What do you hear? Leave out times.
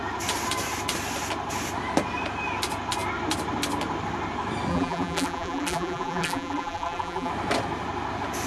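Pneumatic upholstery staple gun firing staples one at a time, short sharp clicks at irregular intervals, as fabric is fastened to a plywood board.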